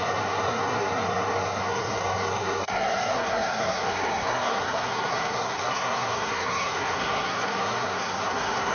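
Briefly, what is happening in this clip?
Gravure copper cylinder polishing machine running: its high-speed motor drives a cloth polishing wheel against the rotating copper cylinder, mirror-polishing the copper layer before engraving.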